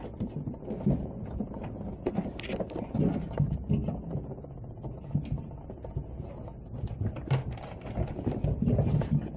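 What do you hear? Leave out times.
Boston Terrier puppies barking in play.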